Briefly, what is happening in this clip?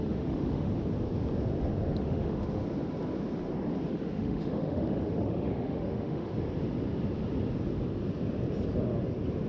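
Ocean surf breaking and washing up a sandy beach, a steady rush of waves, with wind buffeting the microphone.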